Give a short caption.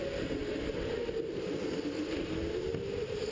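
Electric go-kart motor whining, its pitch rising and falling as the kart speeds up and slows through the corners, over a steady low rumble.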